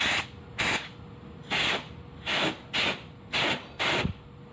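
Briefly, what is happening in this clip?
Compressed-air blow gun fired in about ten short hissing bursts, blowing dust out of a dirty motorcycle air filter element.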